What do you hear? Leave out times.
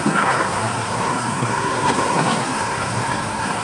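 Sugar syrup boiling hard in a steel saucepan, a steady bubbling hiss, with a few faint ticks now and then. The syrup is caramel-coloured and thickening, close to ready.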